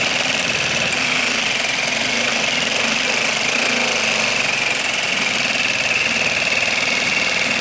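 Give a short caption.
TackLife 12-volt mini reciprocating saw running continuously, its Milwaukee carbide blade sawing slowly through a 4x4.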